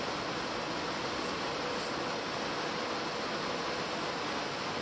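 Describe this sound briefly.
Airbus A319 airliner on approach to land: a steady rushing noise of jet engines and airflow, unchanging throughout, with a faint steady hum.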